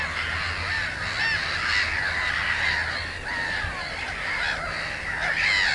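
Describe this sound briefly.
Many gulls calling at once: a dense, unbroken chatter of overlapping harsh calls.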